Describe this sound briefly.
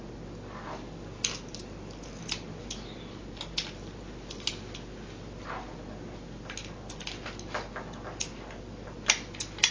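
Irregular metallic clicks and clacks of a stainless steel drop T-handle lock being worked by hand: the handle, key cylinder and rear latch linkage clicking as they are turned and moved.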